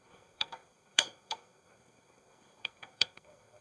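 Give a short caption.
Sharp metal-on-metal clinks of a steel screwdriver working against the timing gears of an Isuzu 6HH1 diesel engine block: about nine separate clicks in small clusters.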